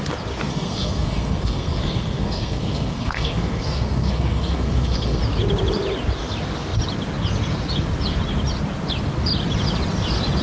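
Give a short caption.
Small birds chirping and singing on and off in many short, high notes.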